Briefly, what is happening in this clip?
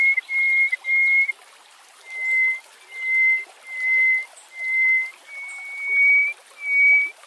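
Hoopoe lark singing: a series of clear, piping whistled notes, evenly spaced and stepping up in pitch.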